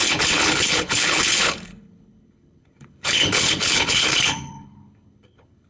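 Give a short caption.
Power driver spinning a socket on bolts threaded into a rear brake drum, so the bolts press against the hub and push the drum off.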